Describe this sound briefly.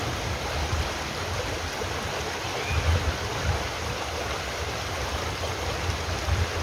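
Steady rushing of flowing water, like a stream or waterfall, an even hiss with no pauses. Irregular low bumps on the microphone come and go over it.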